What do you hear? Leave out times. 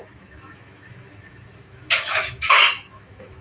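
Kitchen dishes and utensils clattering: scattered short knocks and clinks.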